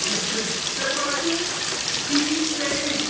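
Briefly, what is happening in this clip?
Hot deep-frying oil sizzling steadily, with small crackles and pops.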